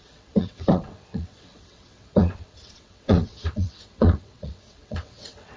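Dry-erase marker writing numbers on a whiteboard: about a dozen short, separate strokes and taps in irregular groups.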